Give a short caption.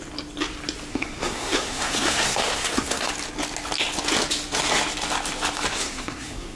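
Close-up chewing and crunching of a salad-style burrito bowl with lettuce, cucumber and onion, eaten by mouthfuls, with many small wet crackles and clicks.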